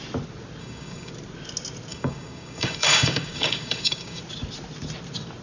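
Alligator clips on test leads clicking as they are handled and clipped onto a transformer's wire leads, with one sharp snap about three seconds in as the loudest sound and a few lighter clicks around it.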